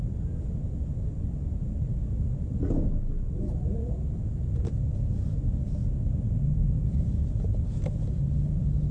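Steady low outdoor rumble, with a few light knocks of a plastic oil bottle being handled at a funnel. The loudest knock comes about two and a half seconds in.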